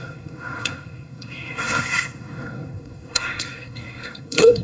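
Scattered faint clicks and scuffs of tools being handled, then one sharp, loud metallic strike about four and a half seconds in that rings briefly.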